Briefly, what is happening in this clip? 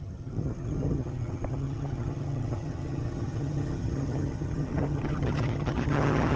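Motor scooter's engine running steadily under way.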